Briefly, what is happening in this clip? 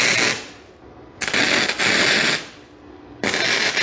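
Arc welding on steel pieces held in a bench vise. Small clicks of the metal being handled in the vise come first.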